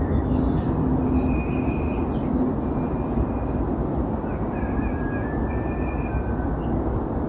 Soundscapes > Nature
AMBForst-Samsung Galaxy Smartphone, MCU Suburban, Birdsong, Distant Weedwhacker in Middle Nicholas Judy TDC
A suburban forest birdsong with distant weedwhacker in the middle of a soundtrack.
distant, nature, forest, weedwhacker, Phone-recording, suburban, birdsong, ambience, field-recording